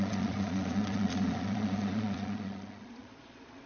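A hob and a frying pan give a steady low electric hum with a faint hiss and light crackle as parchment-wrapped fish parcels cook in the dry pan. The sound stops about three seconds in.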